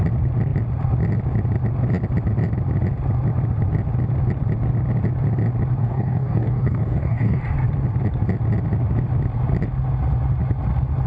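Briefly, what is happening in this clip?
Steady wind rush buffeting the microphone of a camera carried on a road bike descending at speed, a loud low rumble that never lets up.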